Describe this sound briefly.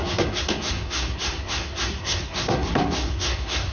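Power hammer striking a red-hot steel bar between its flat dies in rapid, evenly spaced blows over a steady low machine hum.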